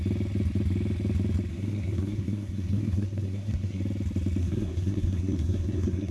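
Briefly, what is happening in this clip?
Kurz FS 140 pit bike's 140 cc four-stroke single idling with a steady, even beat.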